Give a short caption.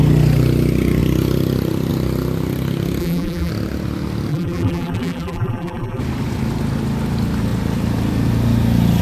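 Small motorcycles and motor scooters riding past, their engines swelling and fading as each one passes.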